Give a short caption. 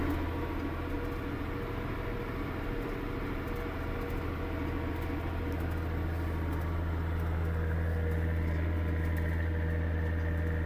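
Massey Ferguson 6280 tractor's six-cylinder diesel engine running steadily under the load of pulling a plow, heard from inside the cab. It dips slightly early on.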